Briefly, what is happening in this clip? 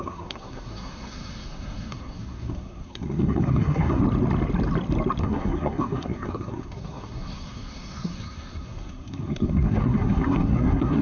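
Scuba diver breathing through a regulator underwater.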